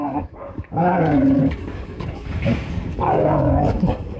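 Young dogs in a kennel run vocalizing: a short call near the start, then two longer barking, yowling calls, about a second in and around the three-second mark, the second rougher and the loudest.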